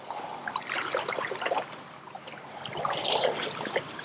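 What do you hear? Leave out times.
Lake water lapping and trickling gently at the shore, swelling and fading in irregular surges.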